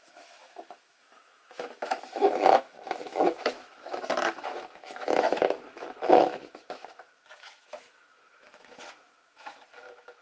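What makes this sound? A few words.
plastic body shell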